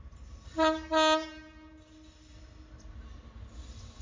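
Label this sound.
train horn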